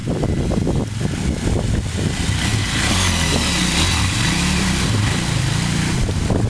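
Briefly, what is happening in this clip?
KTM 990 Adventure's V-twin engine pulling through water, the throttle rising and falling as the bike passes, with the wheels splashing through the flooded track.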